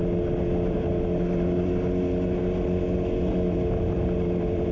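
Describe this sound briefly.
Vehicle engine accelerating.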